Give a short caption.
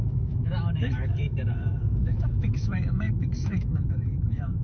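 Steady low rumble of road and engine noise inside a moving car's cabin, with indistinct voices at times.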